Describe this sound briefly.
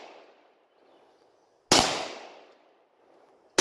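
Handgun shots, about two dozen, each report trailing off in a long echo.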